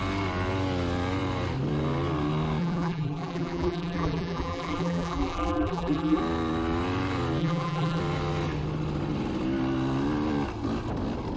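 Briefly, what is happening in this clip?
Off-road vehicle engine running hard while dune riding.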